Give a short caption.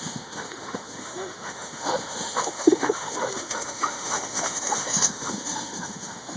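Two dogs playing and chasing on grass.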